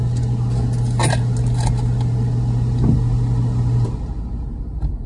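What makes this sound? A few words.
car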